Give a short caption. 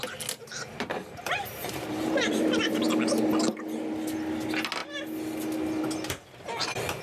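Clicks and knocks of a cider bottle and glass being handled.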